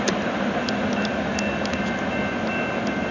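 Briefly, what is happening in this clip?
Freight train of tank cars rolling past: a steady rumble of wheels on the rails.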